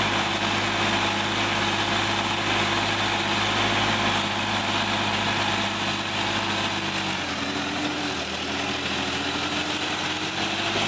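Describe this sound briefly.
Sonalika DI-50 RX tractor's diesel engine running at high revs under heavy load while pulling out of deep mud up a bank.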